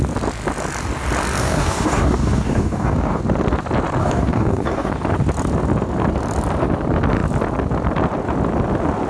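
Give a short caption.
Noise of a moving vehicle on the road, a dense rumble with wind buffeting the microphone.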